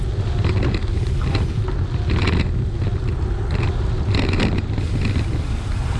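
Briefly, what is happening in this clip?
Bicycle rattling and jolting over a rutted dirt track, with irregular knocks and clatters over a steady low rumble of wind on the action camera's microphone.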